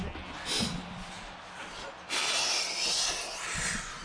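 A person's loud exhale, about a second long, starting about two and a half seconds in, with a shorter, softer breath near one second.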